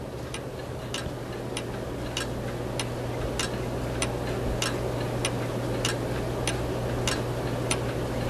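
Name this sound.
wall clock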